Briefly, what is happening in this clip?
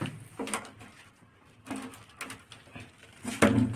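Plastic uPVC drain pipes and fittings being handled and pushed together.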